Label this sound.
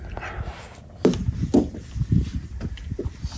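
footsteps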